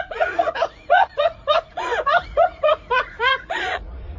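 A person laughing in a rapid run of short high-pitched bursts, about four a second, cut off suddenly near the end.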